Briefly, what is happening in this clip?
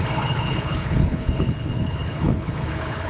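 Union Pacific diesel locomotives leading an autorack train, their engines running with a steady low drone as they come round the curve.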